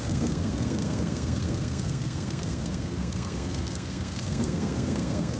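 Steady low rumbling noise with a fainter hiss above it, without pitch or rhythm.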